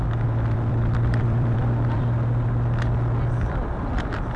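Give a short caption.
Engine and road noise heard from aboard a moving car, loud throughout, with a low drone that comes and goes and scattered sharp clicks.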